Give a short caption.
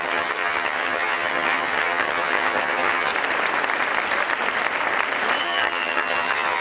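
Steady sustained applause: many people clapping in a continuous round.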